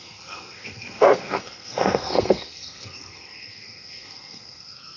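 Steady high-pitched drone of forest insects, with two short, louder sounds about one and two seconds in.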